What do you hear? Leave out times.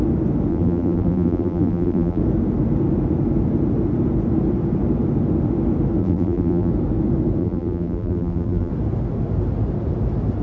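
Steady low cabin noise of a Boeing 737-800 in flight.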